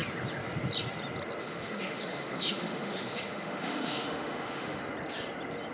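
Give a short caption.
Birds chirping: many short, high calls, each sliding downward in pitch, over a steady low background noise.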